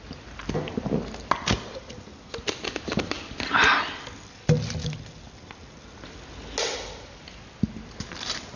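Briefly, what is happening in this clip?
A plastic Coca-Cola bottle being opened close to the microphone: the cap's seal cracking and clicking, with two short hisses of escaping fizz.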